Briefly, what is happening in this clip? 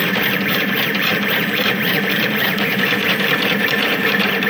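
Rostock delta 3D printer's stepper motors whirring and buzzing as the effector makes fast, quick-changing moves printing infill.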